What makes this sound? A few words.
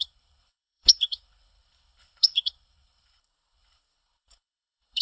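goldfinch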